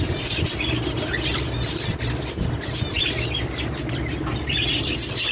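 Cockatiels chirping in short, scattered calls, with brief flutters of wings, over a steady low hum.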